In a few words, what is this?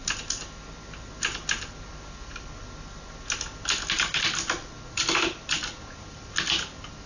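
computer keyboard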